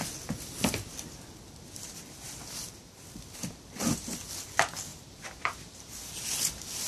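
Goats sparring head to head on straw bedding: scattered sharp knocks as horns and heads meet, over shuffling hooves and rustling straw.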